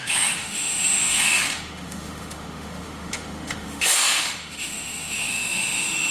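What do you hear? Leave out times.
Cordless impact wrench running in several short bursts, each with a high motor whine, as it loosens and spins out the power plant frame bolts at a Mazda Miata's transmission.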